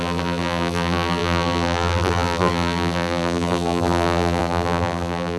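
Car engine running at a steady low speed, without revving, as a dark estate car pulls away along the track.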